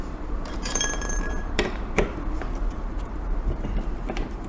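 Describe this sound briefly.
Light clicks and scrapes of a screwdriver taking out the screws of the AM4 stock-cooler retention brackets on a motherboard.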